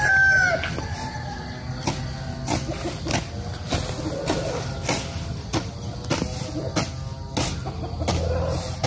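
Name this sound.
rooster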